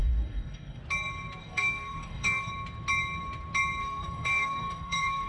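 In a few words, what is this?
train bell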